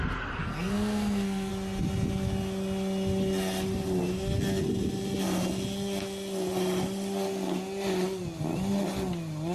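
EGO Power+ cordless battery string trimmer running: its electric motor spins up about half a second in to a steady whine, with scattered clicks and slaps as the spinning line hits grass. Near the end the pitch dips and recovers several times.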